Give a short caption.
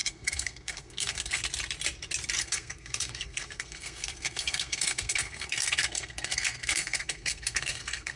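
Hard plastic parts of a Magic Square MS-02 Light of Peace transforming robot figure clicking, rattling and snapping into place as they are folded and pressed by hand, in an irregular run of small clicks.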